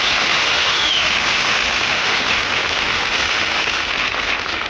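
Live radio audience applauding, heard through an old 1940s broadcast recording with its top end cut off.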